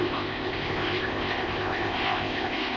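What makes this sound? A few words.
jet aircraft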